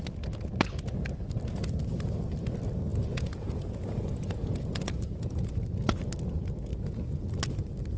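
Wood fire burning: a steady low rumble of flames with irregular sharp crackles and pops of burning wood, the sharpest about half a second in.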